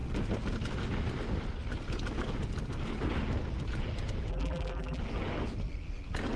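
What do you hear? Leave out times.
Wind rushing over the camera microphone, mixed with the rumble of a mountain bike's tyres on loose gravel and dirt.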